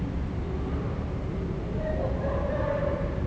Ascolto il tuo cuore, città, I listen to your heart, city. Several chapters **SCROLL DOWN FOR ALL RECORDINGS** - Round midnight students at college in the time of COVID19: Soundscape
"Round midnight students at college in the time of COVID19": Soundscape
Chapter CXXXVI of Ascolto il tuo cuore, città. I listen to your heart, city
Thursday, October 21st 2020, six months and eleven days after the first soundwalk (March 10th) during the night of closure by the law of all the public places due to the epidemic of COVID19.
Start at 11:36 p.m. end at 00:07 a.m. duration of recording 30’41”